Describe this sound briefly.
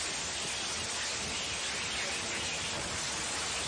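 Loud, steady static: a harsh, even hiss that doesn't change.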